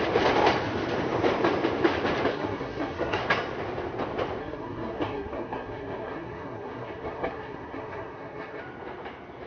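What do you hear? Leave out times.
Ryutetsu Nagareyama Line two-car electric train running away along the track. Its wheels click over the rail joints, and the sound fades steadily as the train recedes.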